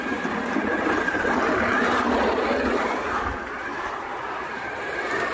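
Electric slot car running on a plastic slot-car track: a thin motor whine over the rattle of wheels and guide in the slot. It grows louder about one and a half seconds in as the car passes close, then fades.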